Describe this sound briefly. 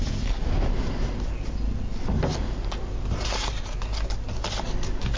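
Paper scraps and a fabric strip being handled by hand: scattered rustles, crinkles and light taps as pieces are picked up and laid down.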